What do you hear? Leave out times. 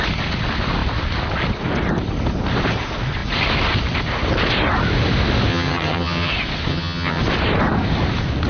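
Wind rushing over an action-camera microphone while skiing fast down a steep chute, with skis scraping over crusted snow through the turns.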